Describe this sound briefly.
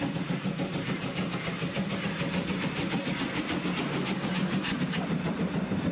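Steam locomotive 50 3648 hauling a passenger train, growing steadily louder as it approaches under steam.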